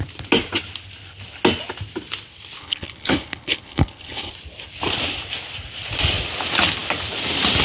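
Tree branches being chopped and snapped off during pruning: about half a dozen sharp cracks spaced out, with leafy branches rustling and swishing from about halfway through.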